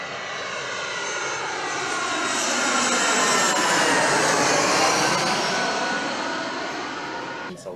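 Jet airliner flying overhead: its engine noise swells to a peak about halfway through, then fades as it passes.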